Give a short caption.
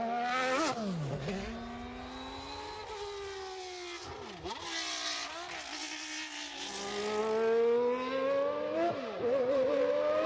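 Honda Formula One racing engines revving in turn, the pitch climbing and dropping again and again: first the 1964 RA271 1.5-litre V12.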